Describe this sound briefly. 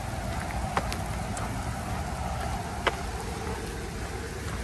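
Steady rushing noise from a moving camera: wind buffeting the microphone and tyres rolling over rough, freshly laid asphalt, with a few scattered sharp ticks.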